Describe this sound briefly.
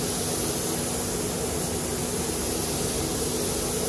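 Gravity-feed paint spray gun hissing steadily as compressed air sprays red paint, over a steady low hum from the spray booth.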